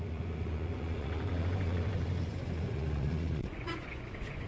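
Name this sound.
engine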